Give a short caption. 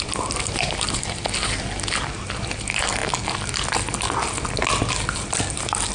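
A dog chewing and nibbling a soft homemade ube roll treat held out in a gloved hand: quiet, irregular clicks of chewing.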